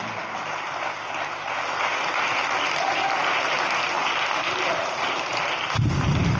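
Studio audience applauding, fading toward the end, with one sharp thump about five and a half seconds in followed by a brief low rumble.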